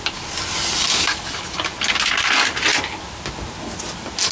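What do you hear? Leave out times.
Pages of a Lighthouse stamp stockbook being turned by hand.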